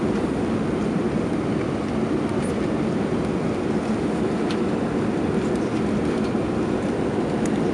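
Steady cabin noise of an Airbus A320 climbing after takeoff, heard from a window seat: an even, deep rush of engine and airflow noise that does not change.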